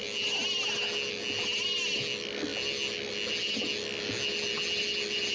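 Fly reel's drag buzzing continuously as a hooked trout pulls line, swelling and easing every second or so, over a steady low hum.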